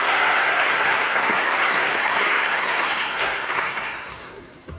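Audience applauding, the clapping holding steady and then dying away over the last second or two.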